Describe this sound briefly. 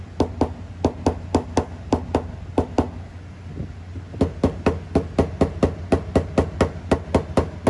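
Paintless dent repair tap-down: a hammer striking a knockdown tool against a car's sheet metal to lower high spots along a body line. A few scattered taps come first.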